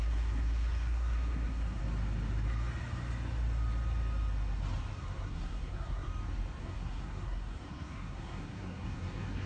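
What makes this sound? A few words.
diesel engine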